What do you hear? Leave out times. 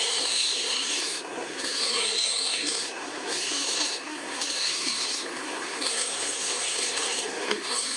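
Steel knife blade ground against a spinning bench grinder wheel.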